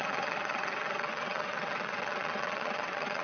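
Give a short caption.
Valtra Valmet 6400 tractor's six-cylinder turbo diesel engine idling steadily.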